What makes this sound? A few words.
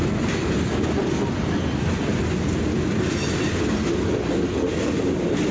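freight train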